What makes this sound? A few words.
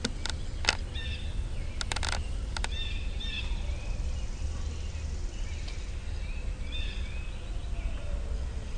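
birds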